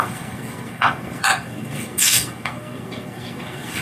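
A spoon clinking lightly against a small plate while eating: three short clicks in the first second and a half, then a brief soft hiss a little after two seconds.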